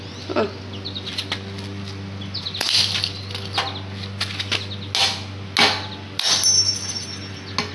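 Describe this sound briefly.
An electric heater's glass bulb being cracked and broken.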